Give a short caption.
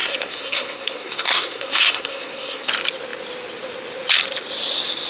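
Muffled clicks, taps and knocks on an underwater fishing camera's sealed housing as it comes out of the water and is handled, with drips of water.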